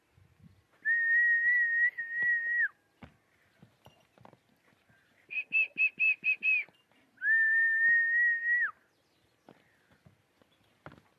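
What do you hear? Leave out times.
A person whistling in a repeating pattern.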